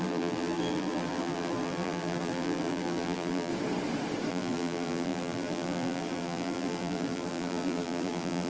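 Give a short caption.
Jet engine noise from a Boeing 737-200: a loud, steady hiss with a faint whine.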